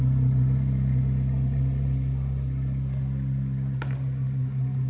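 The 2023 Corvette Z06's flat-plane-crank V8 idles steadily as the car creeps forward, with one sharp click about four seconds in.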